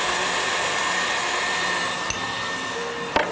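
Electric stand mixer running steadily, its whisk beating egg whites and sugar into meringue. A few sharp clicks come near the end.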